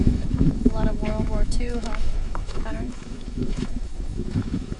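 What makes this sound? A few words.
wind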